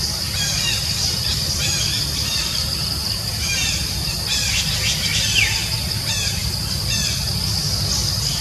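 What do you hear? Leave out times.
Tropical forest ambience: a steady high-pitched insect drone, with birds chirping in short, repeated bursts over it and a low rumble underneath.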